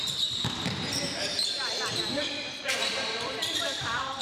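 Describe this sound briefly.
Live game sound in a reverberant gymnasium: sneakers squeaking on the hardwood court, a basketball bouncing, and players' indistinct voices echoing in the hall.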